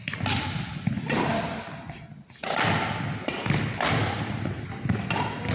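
Badminton rally in an echoing sports hall: a string of sharp racket-on-shuttlecock hits and footfalls on the court, each trailed by hall reverberation. A short high squeak of shoes on the court floor comes near the end.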